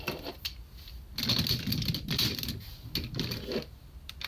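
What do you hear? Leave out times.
Hard plastic parts of a DX Cho ToQ-Oh combining-robot toy being handled, pulled off and snapped on: irregular clicks and clatter with bursts of rustling handling noise and short pauses between.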